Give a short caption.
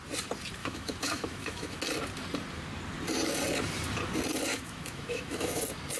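Blade of a Cold Steel SR1 Lite folding knife carving wood, a run of scraping cuts taking off shavings.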